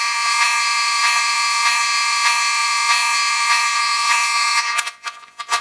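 Wheelock 7002T-24 horn/strobe's horn sounding a loud, steady buzzing tone that skips briefly a little under twice a second. Each skip comes as the strobe, wired in series with the horn coil, flashes and draws power away from the horn. The horn cuts off about five seconds in, followed by a few handling clicks and knocks.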